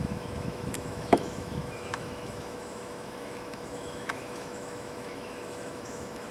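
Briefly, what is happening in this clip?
Crimping pliers squeezing a metal quick-disconnect pin onto a stripped wire: a few sharp clicks spread out.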